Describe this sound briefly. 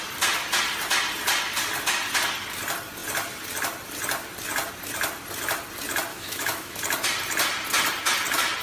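Horizontal flow-wrap packing machine for plastic forks running, its chain-driven infeed lugs, film feed and sealing jaws making a fast, even, repeating clatter of knocks.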